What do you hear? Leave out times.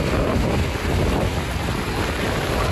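Wind buffeting the microphone as a low, steady rumble, over the splashing and sloshing of shallow seawater as a loaded wheelbarrow and wading feet push through it.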